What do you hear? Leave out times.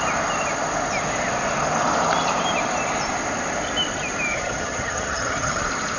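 Outdoor ambience dominated by a steady, high-pitched drone of insects, with scattered bird chirps and two runs of rapid trilling calls.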